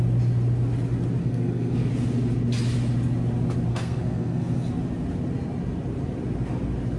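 Steady low electrical hum and rumble of supermarket background noise, from refrigeration and building machinery, easing off slightly as it goes. A few brief rustling noises come about two and a half and three and a half seconds in.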